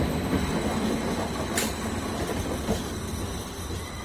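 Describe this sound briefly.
Vy Class 75 Stadler FLIRT electric multiple unit running along the platform.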